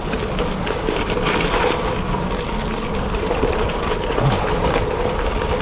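Gravel bike rolling over loose gravel: a steady tyre roar with many small ticks and rattles from stones and the bike.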